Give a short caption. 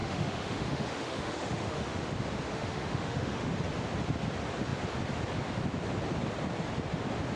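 Surf breaking offshore on a wide sandy beach, a steady unbroken wash of waves, with wind buffeting the microphone.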